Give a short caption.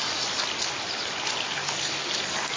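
Water from a hose-fed lawn sprinkler spraying and pattering steadily on the grass, with scattered light ticks of drops.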